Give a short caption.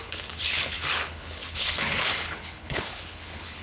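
Room noise in a church hall with people standing and waiting.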